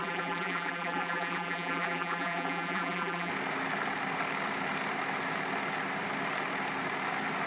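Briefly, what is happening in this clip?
Food processor motor running steadily as it churns cultured cream into butter.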